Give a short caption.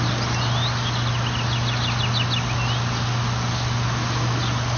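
A steady low hum.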